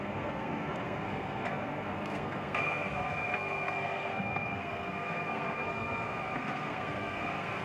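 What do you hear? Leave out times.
Steady mechanical hum of fans or machinery, carrying several held tones, under faint indistinct voices.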